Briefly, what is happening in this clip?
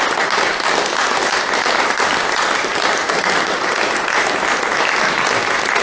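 Concert audience applauding steadily.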